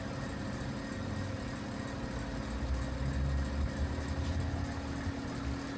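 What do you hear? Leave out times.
Encon ceiling fan running, a steady motor hum with a low rumble underneath.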